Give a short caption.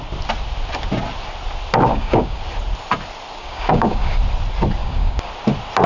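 Heavy wooden planks knocking and clattering, wood on wood, as they are set down and shifted into place across wooden floor joists. The knocks come irregularly.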